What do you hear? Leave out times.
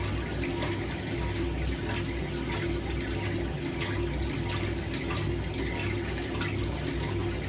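1976 Hoover 620 top-loading washing machine running with its lid open: water churning and sloshing in the tub over a steady motor hum.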